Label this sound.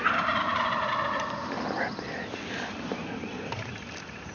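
turkey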